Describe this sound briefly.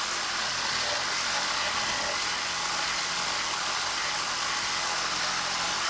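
Cordless reciprocating saw with a carbide-tipped blade cutting through a steel railway rail: a steady, even rasping whine of the blade in the steel.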